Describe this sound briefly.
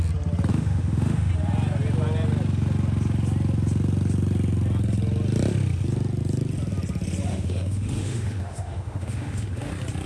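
A vehicle engine running steadily close by, loud and low.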